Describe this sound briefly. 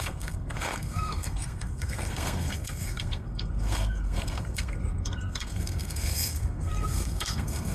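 Scattered light metallic clicks and taps as a replacement oil pump is handled and pressed into place against a Harley-Davidson Sportster's engine case, over a steady low background rumble.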